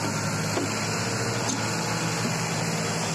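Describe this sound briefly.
Sonalika tractor's diesel engine running hard under load, hauling a loaded trailer through deep loose soil.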